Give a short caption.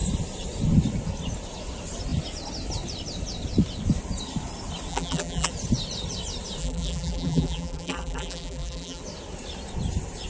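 Outdoor ambience: wind buffeting the microphone in uneven gusts, with faint bird chirps now and then and a few sharp clicks.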